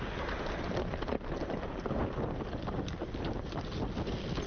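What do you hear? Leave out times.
Vehicle driving over a rough, stony off-road track: wind buffets the microphone over a steady low rumble, with many short clicks and knocks from tyres on loose stones.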